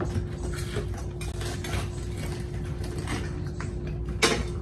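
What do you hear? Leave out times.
Forks and spoons clinking and scraping on ceramic plates during a meal, in scattered sharp clinks, over a faint steady hum.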